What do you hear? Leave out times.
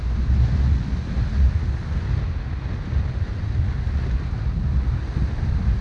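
Strong wind buffeting the camera microphone in an uneven low rumble, over the steady wash of sea waves breaking on rocks.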